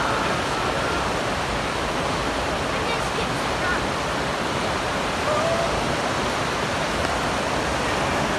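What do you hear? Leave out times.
Steady rush of a mountain river flowing over rocks and rapids, an even hiss-like roar with no breaks.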